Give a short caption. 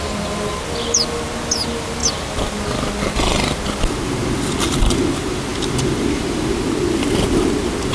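Small birds chirping in short, thin, high notes now and then over a steady low background hum.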